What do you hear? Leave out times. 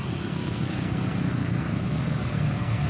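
Steady engine and road noise from passing motor traffic.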